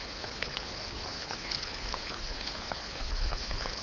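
Steady outdoor hiss scattered with many faint ticks, like light rain pattering on foliage.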